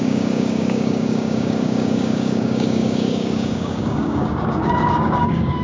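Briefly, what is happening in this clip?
Machinery running steadily with a strong low hum.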